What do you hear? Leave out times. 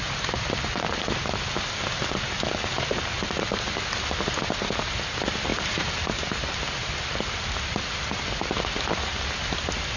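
Heavy rain falling steadily on stone and leaves, with many individual drops landing close by as sharp ticks.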